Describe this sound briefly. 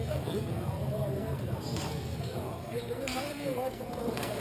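Hockey rink ambience in a large echoing hall: distant players' voices, a steady low hum, and scattered knocks of sticks and puck on the rink floor.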